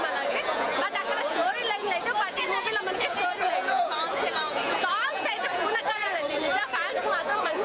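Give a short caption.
A woman talking continuously into a microphone, with other people chattering in the background.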